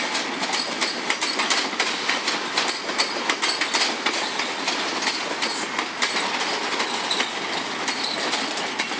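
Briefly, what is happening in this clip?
Freight wagons rolling past, their steel wheels clattering over the rail joints in a continuous loud rattle and rumble.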